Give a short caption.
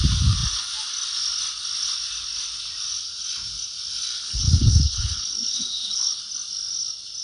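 A steady, high-pitched, fast-pulsing chorus of insects.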